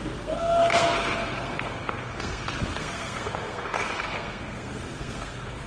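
Ice hockey play in an arena: sharp clacks of sticks and puck against the boards and glass, the loudest about a second in, over a hubbub of skates and players' voices.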